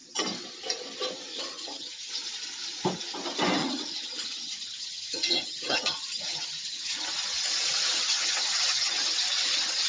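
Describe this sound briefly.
Diced pumpkin, potato and onion frying in oil in an aluminium kadai.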